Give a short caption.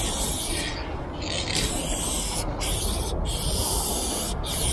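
Aerosol spray paint can hissing in repeated bursts of varying length as lines are painted, with short breaks between strokes, over a steady low rumble.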